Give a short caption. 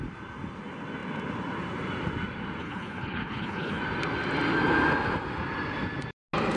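Boeing 767 freighter's twin jet engines on final approach with the gear down.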